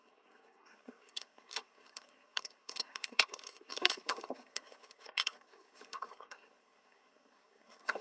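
Handling noise: irregular sharp clicks and light taps, busiest around the middle, with one louder click near the end.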